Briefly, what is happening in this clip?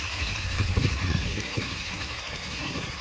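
Suzuki V-Strom 250's 248 cc parallel-twin engine idling steadily.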